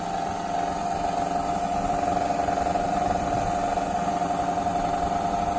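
A 1920 AEG Radiopur hair dryer's electric motor and fan running: a steady whir with a high-pitched hum, growing a little louder over the first two seconds.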